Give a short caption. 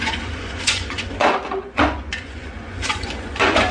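Dishes and cutlery being handled, clinking and knocking against each other in quick, irregular strikes, over a steady low hum.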